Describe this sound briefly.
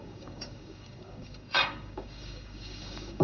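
Stone chess pieces clacking down hard on the chessboard: three sharp knocks.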